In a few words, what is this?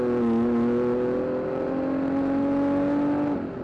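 car engine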